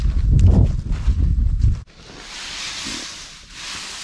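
Wind rumbling on the microphone for about two seconds, then cut off abruptly. A soft crisp rustle follows as a hand digs into a windrow of dry second-crop hay.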